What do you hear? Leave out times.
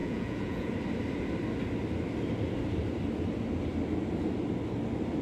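An L train subway car running at speed, heard from inside: steady wheel-on-rail and car noise.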